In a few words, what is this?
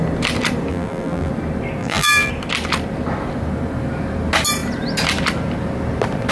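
airsoft pistol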